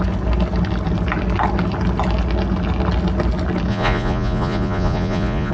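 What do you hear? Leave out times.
Water boiling in a nonstick frying pan under pieces of skate, with a steady low hum underneath. A few spoon clinks and scrapes come as seasoning paste is spread over the fish.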